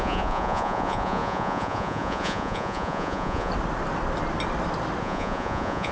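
Metal forks clicking and scraping on ceramic plates while pasta is twirled: a scatter of small, sharp clicks over a steady outdoor rumble.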